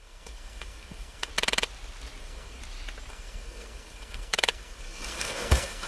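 Outdoor handheld field recording: scattered light ticks and two short bursts of rustling, with a couple of dull thumps near the end, from handling or movement close to the microphone.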